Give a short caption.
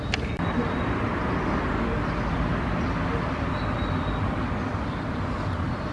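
Steady outdoor background noise with a low rumble, like distant traffic.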